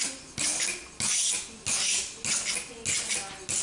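Coarse sharpening stone on a guided fixed-angle sharpener being stroked along the steel of an old kitchen knife, grinding a new bevel. It makes a rhythmic rasp, about eight strokes, each opening with a light knock.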